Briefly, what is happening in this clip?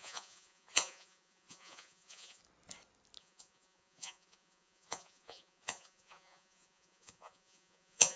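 Irregular kitchen handling sounds: light taps, clicks and short scrapes.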